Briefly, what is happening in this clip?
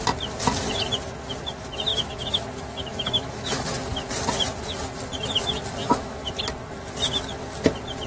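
Four-day-old chicks peeping in a brooder.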